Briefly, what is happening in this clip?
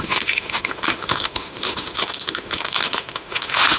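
Clear plastic zip bag crinkling as it is handled, a run of short irregular crackles.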